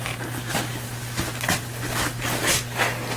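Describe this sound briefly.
Packaging being handled: crinkling and rustling as hands work a flashlight out of its foam-lined cardboard box, with a few short sharp knocks and clicks.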